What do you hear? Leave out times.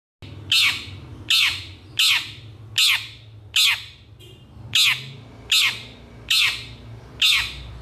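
Long-tailed shrike (cendet) giving a series of about seventeen short, sharp calls.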